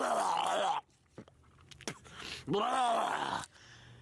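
A man making two long, wobbling nonsense noises with his voice, his face pushed into a shrub. The first stops about a second in, and the second comes near three seconds in.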